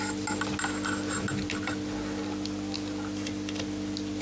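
Light clicks and taps of multimeter test probes being handled and set on the component leads of a circuit board: a quick run of small ticks in the first two seconds, then a few scattered ones, over a faint steady hum.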